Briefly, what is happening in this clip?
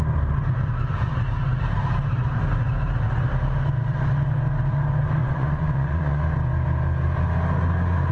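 Short-track race truck's engine heard from inside the cab, running hard at racing speed.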